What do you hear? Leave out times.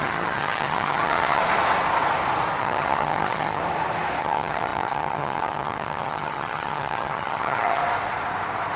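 Highway traffic of cars and trucks passing: a continuous rush of tyre and engine noise that swells as each vehicle goes by and eases between them, several times.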